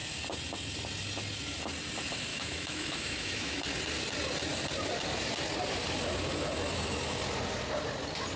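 Hand screwdriver driving wood screws into the stool's wooden frame: about a dozen sharp, irregular clicks and taps in the first two-thirds. Under them runs a steady low rumble of vehicle traffic that swells a little in the second half.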